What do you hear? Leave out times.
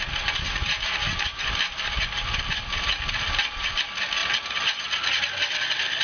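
Metal lathe running and turning a metal part, the cutting bit taking a cut: steady machine noise with a low rumble.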